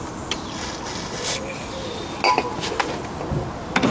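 A few light metallic clicks and clinks from tools being handled, the sharpest about two and a half seconds in.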